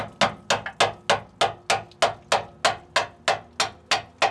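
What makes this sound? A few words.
hammer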